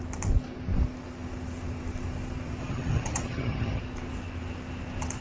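Three faint computer mouse clicks, roughly two to three seconds apart, over near-silent room tone with a faint steady hum, as points are picked on screen in a drawing program.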